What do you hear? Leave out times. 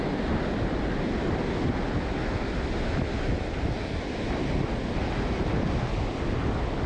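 Ocean surf breaking and washing over shoreline rocks in a steady, loud wash. Wind buffets the microphone.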